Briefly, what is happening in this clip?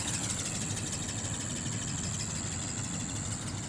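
A robot snowy owl ornithopter in flight: its small brushless motor and geared flapping drive buzz steadily as the wings beat, with the sound sweeping as the bird moves across the sky.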